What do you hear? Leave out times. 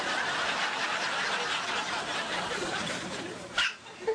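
A baby laughing in short squealing bursts at the other baby's hiccups, over a steady wash of laughter.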